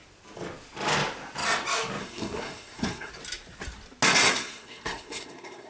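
Handling and movement noises: irregular rubbing and rustling, with one short, sharp, loud scrape or clatter a little after four seconds in.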